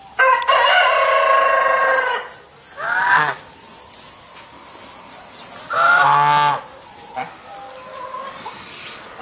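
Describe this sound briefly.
Orpington chickens calling.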